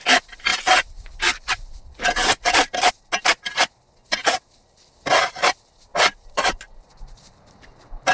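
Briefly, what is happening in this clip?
A steel shovel blade scraping and chopping along a concrete curb, cutting back overgrown turf and dirt. Repeated short strokes come in quick runs, with brief pauses between runs.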